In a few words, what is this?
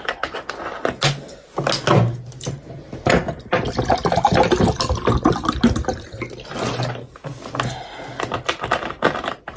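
chewing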